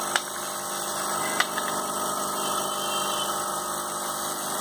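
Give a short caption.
Vibratory bowl feeder running: a steady electromagnetic hum with small metal parts rattling in the bowl, and occasional sharp clicks.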